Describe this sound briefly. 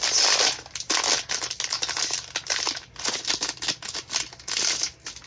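Foil blind-box bag crinkling in the hands as it is handled and opened: a continuous run of sharp, crackly crinkles.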